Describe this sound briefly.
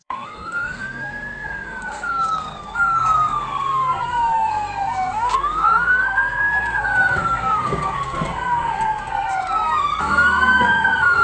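Emergency vehicle sirens from an ambulance and a fire engine.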